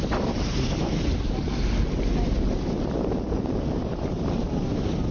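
Wind buffeting the microphone over a steady low rumble and rush of water from a passenger ferry under way.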